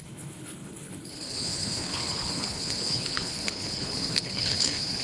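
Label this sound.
insects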